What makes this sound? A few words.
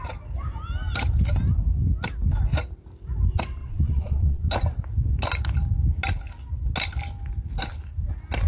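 hammering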